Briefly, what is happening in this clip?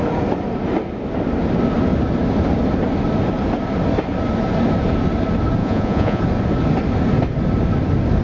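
Railway passenger coach running along the line, a steady rumble and rattle of wheels on track heard from the carriage window, with a thin steady high tone over it.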